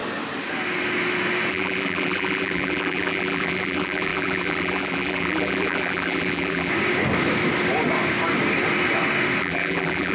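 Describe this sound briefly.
Walt Disney World Mark VI monorail train running, heard from inside the car: steady rolling noise under a held whine.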